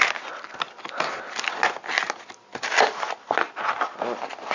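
A cardboard shipping box being handled and pried open by hand: crinkling and scraping of the cardboard, broken by a few sharp cracks or knocks.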